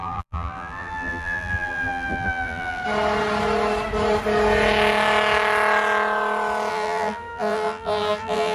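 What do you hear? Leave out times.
Emergency vehicle siren gliding.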